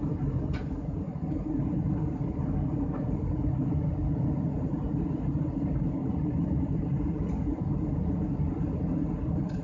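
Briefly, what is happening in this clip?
Steady low rumble of an airliner's engines and rushing airflow, heard inside the passenger cabin during the descent.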